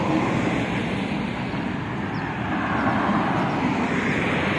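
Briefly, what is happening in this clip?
Road traffic passing: vehicles go by one after another, each swelling and fading.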